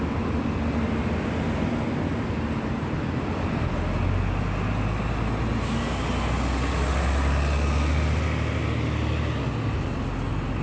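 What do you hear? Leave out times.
Road traffic on a busy multi-lane city street: cars and heavy vehicles driving past in a continuous noise.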